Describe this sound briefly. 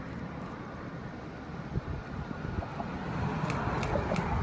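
Diesel locomotives hauling an intermodal freight train as it approaches.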